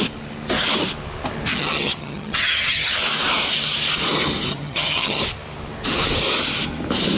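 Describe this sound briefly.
Hand scraper or chisel scraping rotted core out of an opened fiberglass sailboat deck, in repeated rasping strokes of varying length with short pauses between.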